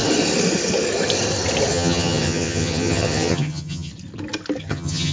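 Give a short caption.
Kitchen tap water running over the plastic cyclone and mesh shroud of a Dyson DC24 dust collector.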